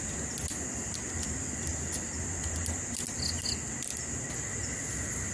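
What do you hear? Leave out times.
Tent being pitched by hand: fabric rustling and handling noise.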